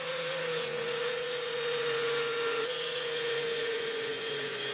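Angle grinder grinding down fresh welds on a steel clamp, a harsh grinding hiss over the motor's steady whine. The whine sags slowly in pitch and jumps back up about three seconds in.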